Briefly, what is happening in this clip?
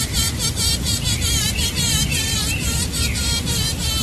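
Honey bee buzzing faintly in rapid, uneven bursts as it struggles, trapped in a spider's silk.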